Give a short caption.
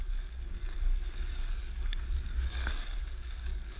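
Steady low wind noise buffeting a GoPro microphone on a pole during a snowboard run downhill, over the hiss and scrape of the snowboard sliding over packed snow, with occasional sharp knocks.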